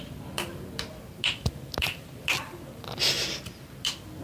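Fingers snapping repeatedly, about ten sharp snaps at an uneven pace of roughly two a second. There is a short soft rustle about three seconds in.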